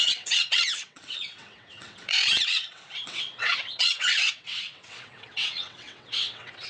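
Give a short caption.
Parakeets squawking over and over.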